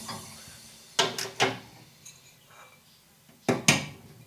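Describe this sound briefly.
A series of separate sharp knocks and clatters, as of hard objects being handled and set down.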